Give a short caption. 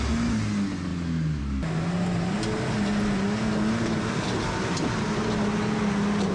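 4WD engines revving hard up and down, over and over, as they climb a steep loose dirt slope one after the other, with tyres spinning and scrabbling in the dirt.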